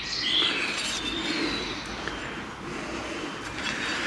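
Outdoor ambience with one short bird chirp about half a second in, over a steady background noise.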